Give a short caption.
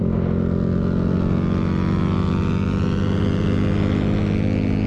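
Motorcycle engine running at a steady cruising speed while riding, with wind rush.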